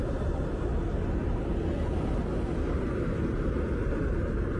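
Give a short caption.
Steady in-flight cabin noise of an aerial-refuelling tanker: a loud, deep rumble of engines and airflow.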